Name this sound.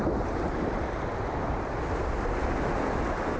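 sea waves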